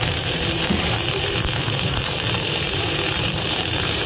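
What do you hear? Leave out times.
Self-shielded flux-core welding arc (Lincoln NR-305 wire, 5/64 in) crackling and hissing steadily as it burns.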